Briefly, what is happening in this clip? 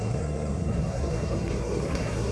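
A motor vehicle running steadily: an even, low engine hum with road noise.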